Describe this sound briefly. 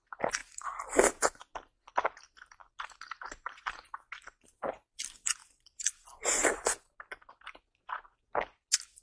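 Close-miked eating of soft steamed dumplings coated in chili oil: biting and chewing.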